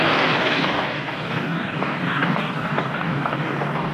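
Steady outdoor background hiss, fading a little over the first second, with scattered light clicks and taps of footsteps and luggage being handled.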